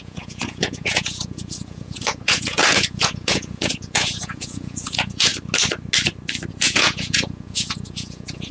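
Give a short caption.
A deck of tarot cards being shuffled by hand: runs of quick, irregular card clicks and snaps with short pauses between them.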